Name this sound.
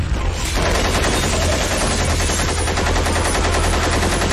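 gunfire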